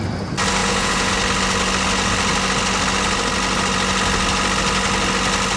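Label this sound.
boat engine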